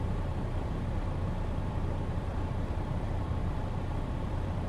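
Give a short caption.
Inside the cabin of a MAN NG 313 articulated city bus on the move: steady diesel engine hum and road noise.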